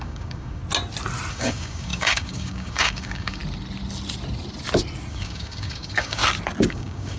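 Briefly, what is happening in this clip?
Scattered metallic clicks and clinks of a socket and breaker bar being fitted onto and worked against a car wheel's lug nuts, a few of them ringing briefly.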